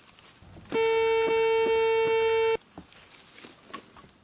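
Metal detector giving its target signal: one loud, steady tone of fixed pitch lasting about two seconds, starting about half a second in and cutting off suddenly. This is the sign that metal lies under the search coil.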